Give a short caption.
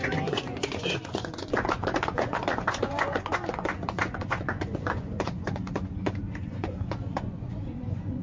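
Crowd applauding, with voices talking and calling out over the clapping.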